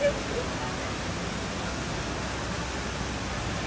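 Steady hissing background noise at an even level, with a short faint voice sound in the first half-second.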